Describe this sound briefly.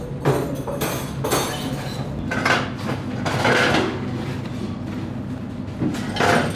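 Indistinct voices over a steady low hum, with a few short knocks and rustles.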